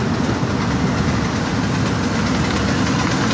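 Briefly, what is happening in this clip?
Miniature steam locomotive hauling a passenger train on ground-level track.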